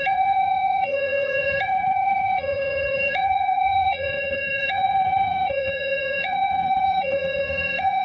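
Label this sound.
level-crossing alarm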